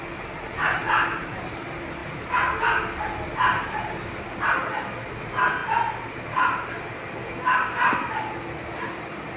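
Dog barking repeatedly, short barks about once a second, often two in quick succession.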